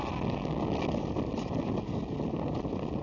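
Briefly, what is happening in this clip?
Cyclone wooden roller coaster train running at speed along its wooden track, a loud steady rumble and clatter of the wheels with wind rushing past.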